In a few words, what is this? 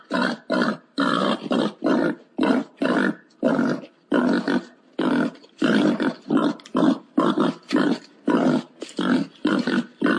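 wild boar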